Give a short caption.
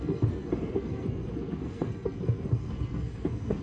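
R142 subway car running on the track, heard from inside the car: a steady rumble of wheels on rail with frequent irregular clicks and knocks.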